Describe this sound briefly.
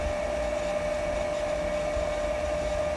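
Steady fan hiss with a constant mid-pitched electrical whine from a car-amplifier dyno test bench under a low-frequency test sweep.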